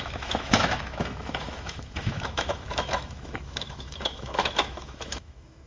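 A child's bike with training wheels rolling over a board ramp and dirt: a run of rattling clicks and knocks, with a sharp knock about half a second in. The clatter cuts off suddenly about five and a half seconds in.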